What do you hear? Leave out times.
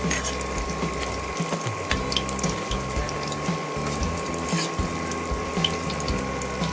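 Cauliflower kofta balls deep-frying in hot oil over low heat: a steady sizzle with fine crackling.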